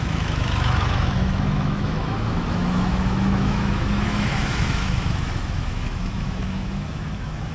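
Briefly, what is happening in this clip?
Street traffic noise: vehicle engines running with a steady low hum.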